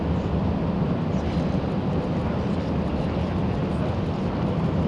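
Steady low rumble of background noise, with no distinct events standing out.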